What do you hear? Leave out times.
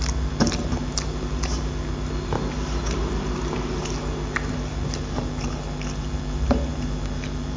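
A man eating rice by hand from a stainless steel plate: his fingers mixing and scraping the rice on the metal, with chewing and many small clicks.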